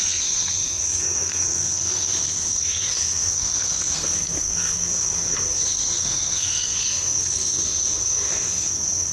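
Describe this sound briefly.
Steady, high-pitched chorus of crickets and other insects trilling without pause. Shorter, intermittent insect calls come and go over it.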